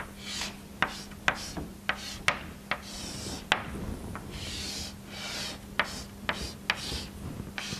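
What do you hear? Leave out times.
Chalk drawing on a chalkboard: a run of sharp, irregular taps with short scratchy strokes between them, over a faint steady hum.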